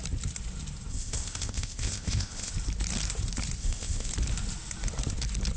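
Mountain bike riding over a rooty dirt trail: a run of irregular clicks, knocks and rattles from the bike and tyres over a low rumble.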